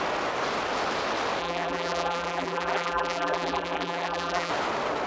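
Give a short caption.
Loud, steady rush of airflow over a hang glider in flight, buffeting the microphone of a camera fixed to the wing.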